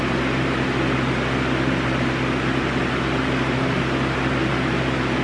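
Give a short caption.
A steady mechanical hum with an even hiss, as from a running fan, unchanging throughout.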